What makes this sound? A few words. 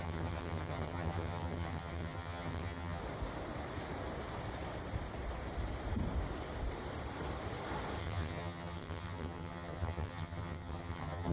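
fireworks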